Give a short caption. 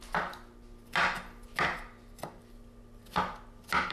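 Chef's knife chopping soft eggplant flesh on a wooden cutting board.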